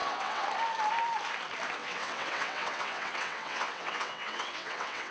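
A congregation clapping and applauding steadily, with a voice calling out over the claps in the first second or so.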